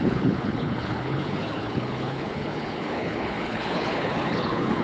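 Distant engine and traffic rumble, with a low engine hum that is steady until about two and a half seconds in, and a short sharp knock at the very start.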